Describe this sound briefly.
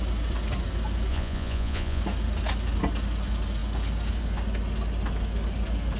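Metal clinks and knocks from hand work on a truck wheel hub, scattered and short.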